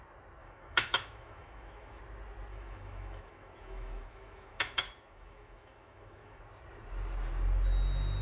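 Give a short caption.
Metal spatula clinking against a glass petri dish while picking up ferrous sulfate crystals.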